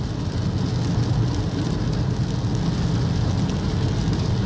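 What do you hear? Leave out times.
Torrential rain falling in a steady hiss over a constant low rumble.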